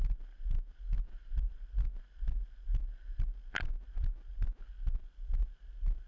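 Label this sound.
footsteps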